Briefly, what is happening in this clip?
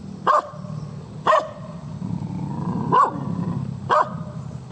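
Indonesian village dog barking angrily: about ten sharp, loud barks, singly or in quick pairs, with irregular pauses between.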